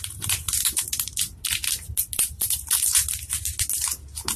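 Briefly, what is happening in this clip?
Small wrapper on an individually packaged snack being crinkled and torn open by hand.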